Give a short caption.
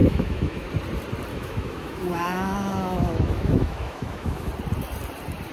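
Wind buffeting a phone microphone.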